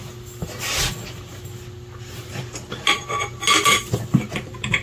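Metal air-rifle regulator and valve parts clinking and tapping against each other as they are fitted: a short soft rustle about a second in, then a cluster of sharp metallic clinks about three to four seconds in, followed by a few lighter taps.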